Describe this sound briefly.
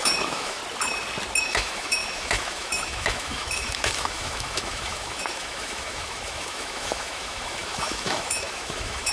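A hammer striking stone to break open rock nodules in search of ammonite fossils inside.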